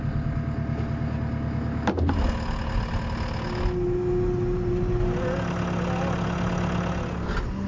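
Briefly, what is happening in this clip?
Diesel engines of heavy equipment, a JCB 270T compact track loader and a backhoe, running steadily.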